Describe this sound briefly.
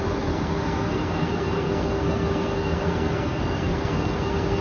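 Renfe Cercanías electric train standing at the platform, its onboard equipment giving a steady hum with one constant pitched tone.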